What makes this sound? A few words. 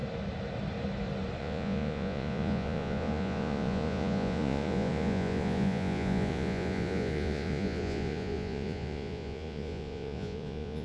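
train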